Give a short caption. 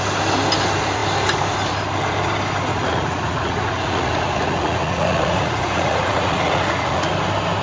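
Wood lathe running with a steady motor hum while a hand-held chisel cuts along the spinning wooden spindle, giving a continuous rough hiss.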